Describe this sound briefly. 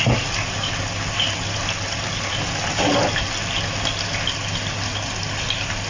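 Sliced onions frying in hot canola oil in a frying pan: a steady, soft sizzle, with a couple of faint knocks.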